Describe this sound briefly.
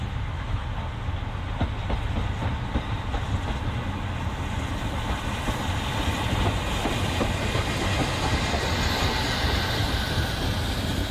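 Steam tank locomotive hauling a rake of coaches past, its wheels clicking over the rail joints.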